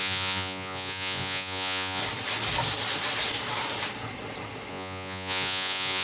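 Plastic bag rustling and crinkling in irregular bursts as a lump of dough is unwrapped from it, with a louder stretch near the end.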